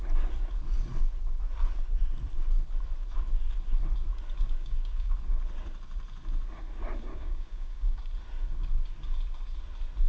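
Steady low rumble with irregular scuffs and rustles: handling and wind noise on a camera mounted on a paintball marker, with no shots fired.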